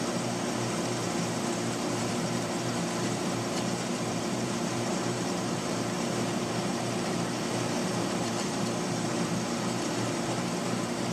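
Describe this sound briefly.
Band saw and shop dust collector running together in a steady, unbroken drone, the narrow blade cutting a small wooden piece.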